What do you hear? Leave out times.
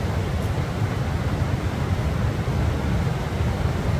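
Wind buffeting the microphone.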